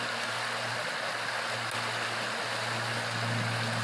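Shallow river riffle running steadily over stones, with one sharp click about two seconds in.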